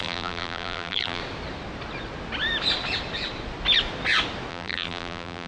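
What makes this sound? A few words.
bird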